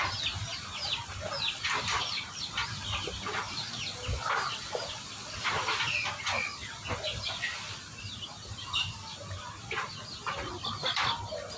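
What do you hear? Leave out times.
Chickens clucking and chirping, many short calls scattered throughout.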